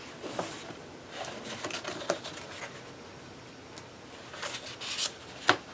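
Paper of a large paperback coloring book rustling as a hand turns a page and smooths it flat, in several short rustles, with one sharp tap near the end.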